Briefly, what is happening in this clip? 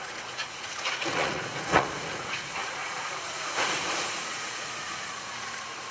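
A cargo ship launched sideways off a slipway and crashing into the water. There are knocks and thuds as it slides.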